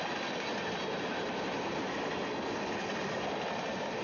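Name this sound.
freight train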